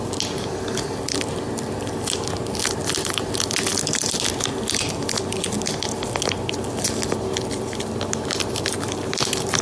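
Plastic chili sauce sachet crinkling and crackling in irregular little clicks as it is squeezed out over the noodles, with a faint steady hum underneath.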